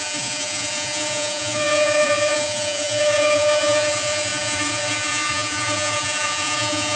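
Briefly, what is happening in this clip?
CNC router spindle running with a steady whine while its small carving bit cuts a relief pattern into a teak wood door panel, the bit rasping through the wood.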